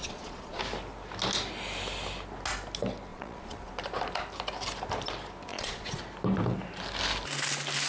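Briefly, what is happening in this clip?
Hands handling a Canon EOS Rebel T6 DSLR body, fitting the battery and mounting a lens and twisting it on: a run of small plastic clicks and knocks.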